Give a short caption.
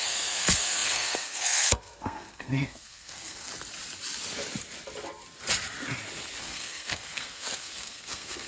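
Compressed air hissing steadily at an old car tire being inflated.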